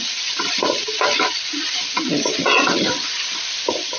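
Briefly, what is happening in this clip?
A metal spatula stirring and scraping chicken mince and chopped green onions around an aluminium pan, in short irregular strokes over a steady frying sizzle.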